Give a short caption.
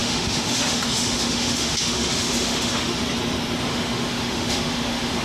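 A steady mechanical hum, with about a dozen short, sharp clicks scattered through it.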